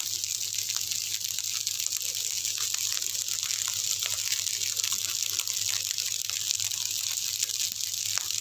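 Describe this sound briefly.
Fried rice sizzling steadily in a hot wok, a constant high hiss over a low steady hum.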